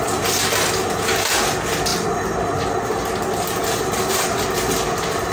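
Plastic snack wrapper crinkling as it is torn open and handled by hand, with a louder crackle about one and a half seconds in.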